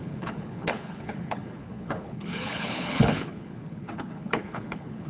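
Cordless drill/driver run in two short bursts, right at the start and again about two seconds in for about a second, driving screws to fit a metal hasp on a wooden door. Sharp clicks and knocks come between and after the bursts as the hardware is handled.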